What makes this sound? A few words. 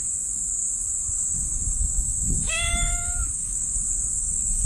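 cat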